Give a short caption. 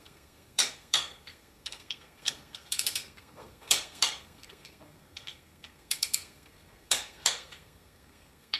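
Ratchet of a torque wrench clicking in short bursts as the main bearing cap bolts of a Chevy 350 are run down and tightened.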